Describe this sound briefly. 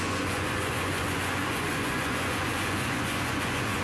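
Continuous mesh-belt veneer dryer running: a steady, loud mechanical drone with a faint steady hum tone, unbroken throughout.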